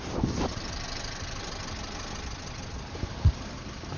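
Steady street-traffic noise with a motor vehicle's engine running nearby, and a single sharp thump about three and a half seconds in.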